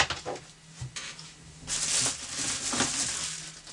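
A few light clicks and knocks as a cable is set down among accessories on a desk, then about two seconds of rustling packaging as the next accessory is taken out and unwrapped.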